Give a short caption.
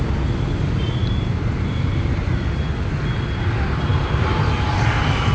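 Mini tractor's small petrol engine running steadily at idle, a low even hum.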